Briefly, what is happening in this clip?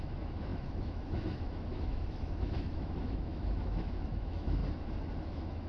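Interior of a diesel railcar running along the track: a steady low rumble of engine and wheels on rail, with faint irregular clicks from the rail joints.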